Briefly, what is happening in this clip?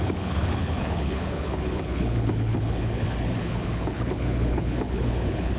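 A Northern Ireland Railways CAF diesel multiple unit moving past close by.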